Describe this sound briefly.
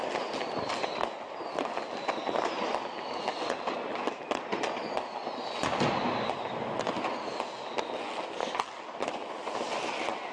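Massed New Year's fireworks and firecrackers going off nonstop, a dense crackle of overlapping bangs with no pause.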